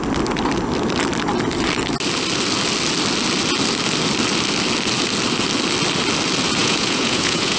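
A few light clicks and knocks, then from about two seconds in a steady, crackling sizzle as small Nürnberger sausages fry in hot oil in a pan over a gas canister stove.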